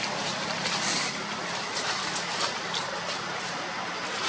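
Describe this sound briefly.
Steady background rumble of road traffic with a faint low hum, broken by a few short faint clicks.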